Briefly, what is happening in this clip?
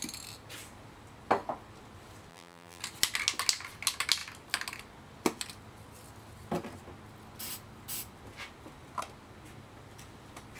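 Aerosol spray-paint can let off in many short hissing puffs, with clicks and knocks of the can and a mask being handled.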